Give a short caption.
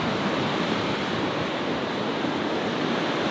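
Rough surf: a steady rush of breaking waves, with wind.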